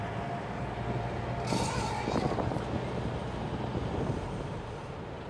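A vehicle driving along a bush track, its engine giving a steady low hum, with a brief rush of noise about one and a half seconds in.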